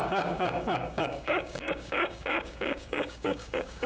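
Men laughing softly: a run of short, breathy chuckles, about three or four a second, fading slightly.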